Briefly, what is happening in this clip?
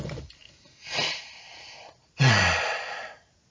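A person breathing out and sighing several times.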